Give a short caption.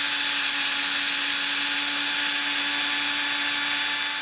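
Handheld rotary tool with a small sanding drum running against an antler knife handle: a steady motor whine over the rasp of the sanding.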